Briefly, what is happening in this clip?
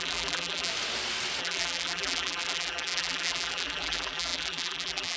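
00 gauge model freight train running on the layout track: a steady rolling hiss of wheels on the rails that swells and eases.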